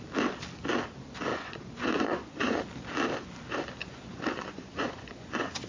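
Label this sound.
chewing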